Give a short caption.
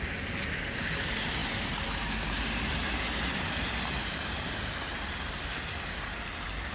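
Street traffic: cars driving past on a wet, slushy road, their tyres hissing.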